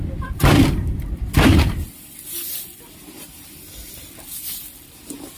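Wooden pestle pounding finger millet in a wooden mortar to loosen the grain from its stalks and husk: two loud thuds about a second apart in the first two seconds.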